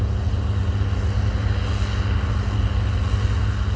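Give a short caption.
Deutz-Fahr Agrotron X720 tractor's six-cylinder diesel engine running steadily while driving a rotary tiller through the soil. It is a deep, even hum that slowly grows fainter as the tractor works away.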